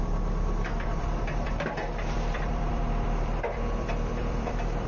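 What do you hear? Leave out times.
JCB backhoe loader's diesel engine running steadily under load, heard from inside the operator's cab as the backhoe arm is worked.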